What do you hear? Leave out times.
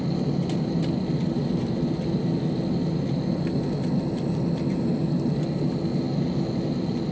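Steady cabin drone of an Airbus A319's jet engines running at low power while taxiing, heard inside the cabin near the wing, with a thin high whine over it.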